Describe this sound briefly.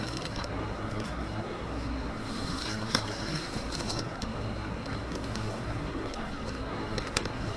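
Small chocolate cereal rings rattling and clinking in a few short bursts as they are scattered onto a whipped-cream waffle cone, over a steady low pulsing hum.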